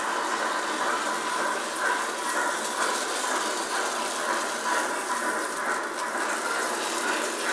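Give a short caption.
N gauge model trains running: the small electric motors whirr steadily with a faint high whine, and the wheels rattle over the track and rail joints.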